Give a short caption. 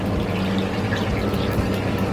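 Steady rushing hiss from a lit gas stove with a pan of oil heating on it, with scattered light crackles over a low hum.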